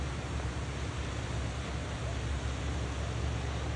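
Shoreline ambience: small waves breaking on the beach under a steady low rumble of wind buffeting the microphone.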